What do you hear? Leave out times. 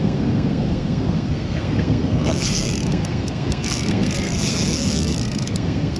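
Wind buffeting the microphone over choppy lake water lapping at a kayak.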